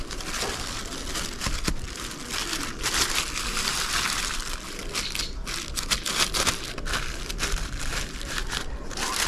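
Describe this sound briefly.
Plastic bag crinkling and rustling in irregular bursts as it is handled.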